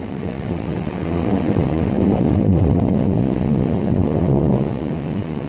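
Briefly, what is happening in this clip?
Rolling thunder.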